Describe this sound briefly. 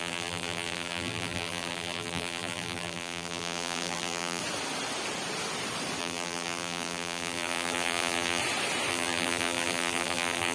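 Heavy rainstorm.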